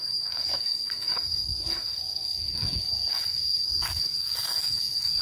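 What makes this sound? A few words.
footsteps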